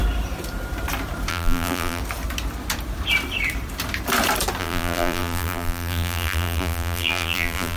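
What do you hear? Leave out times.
Mice moving about in and around a wire-mesh cage trap with a plastic jar entrance.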